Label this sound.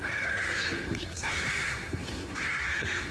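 crow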